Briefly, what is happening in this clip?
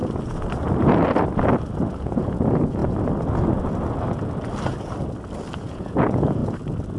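Mountain bike riding fast over rocky singletrack: wind rushing over the handlebar camera's microphone, with the bike rattling and knocking irregularly over stones and bumps.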